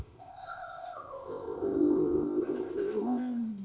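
Domestic tomcat's single long, wavering yowl, starting higher and sliding down in pitch until it cuts off near the end. It is a threat call in a quarrel between two male cats.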